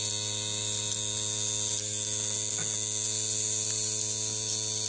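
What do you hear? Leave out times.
Lilliput miniature live-steam engine, a tiny brass oscillating-cylinder engine, running fast and steady: an even hum with a hiss of steam over it.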